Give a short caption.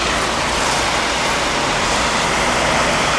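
Steady rush of road traffic noise.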